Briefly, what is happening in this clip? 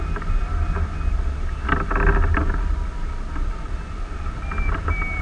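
Airflow rushing and buffeting over the camera microphone on a hang glider in flight, a steady rumbling rush with faint whistling tones above it.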